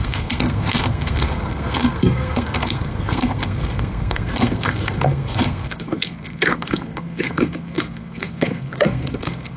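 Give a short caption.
Hands kneading, squishing and pressing slime, giving a dense run of irregular sticky crackles and pops.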